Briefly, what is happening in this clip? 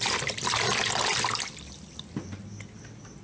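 Liquid sloshing and splashing in a plastic tub as a rusty axe head is scrubbed under the surface. It comes in three long bouts with short pauses between them.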